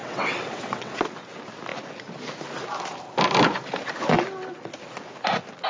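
Dry leaves and twigs rustling and crackling as a bear cub is set back into a den of brush and leaf litter. There is a sharp click about a second in and louder crunching bursts in the second half.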